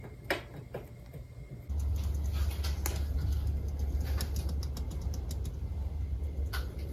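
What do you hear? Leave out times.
Golden hamster gnawing a pistachio: a run of small, crisp clicks and crunches.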